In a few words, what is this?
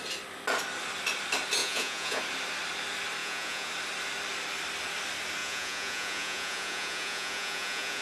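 gas burner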